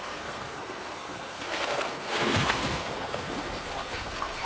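River water splashing and churning as gazelles swim through it, with a louder surge of splashing about two and a half seconds in.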